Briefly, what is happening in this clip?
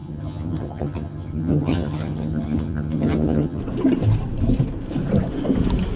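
Low wind and water rumble on a small fishing boat, with scattered light rustles and knocks from a red snapper being handled in a landing net.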